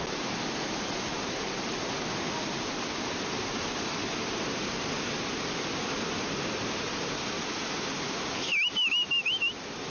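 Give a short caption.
Steady rushing roar of a large waterfall plunging into a gorge.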